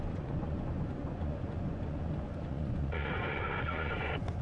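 Steady low rumble inside a vehicle's cabin. About three seconds in comes a thin, narrow-band burst from a two-way radio, likely the reply to a radio call, lasting just over a second.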